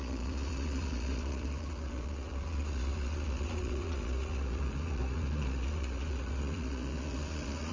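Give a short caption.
Diesel engines running steadily: a Swaraj tractor idling close by and an excavator working as it digs.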